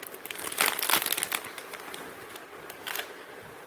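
Clear plastic jewellery packets crinkling as they are handled, with a cluster of rustles about a second in and a shorter one near the end.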